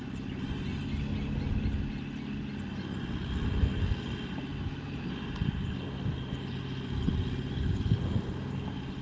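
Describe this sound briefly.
A farm tractor's diesel engine running steadily.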